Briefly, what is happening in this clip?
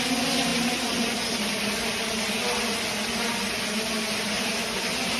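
Quadrotor drone hovering in front of a bank of blowing fans: a steady propeller hum under an even rushing noise.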